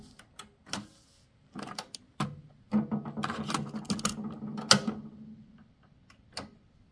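Mechanical clicks of an Akai CS-732D cassette deck's piano-key transport and cassette door: a sharp key click cuts the tape playback off, followed by scattered clicks, a couple of seconds of low hum and rattling, and a loud clack about four and a half seconds in as the door is worked and the cassette taken out.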